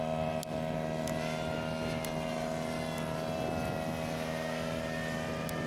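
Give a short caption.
Motor and propeller of a radio-controlled Shinden model airplane whining as it flies circuits, its pitch rising and falling as it passes, over a steady low hum.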